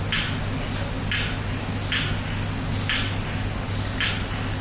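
Crickets trilling steadily in a high, evenly pulsing band. Soft scratchy rustles come about once a second as thin copper winding wire is handled.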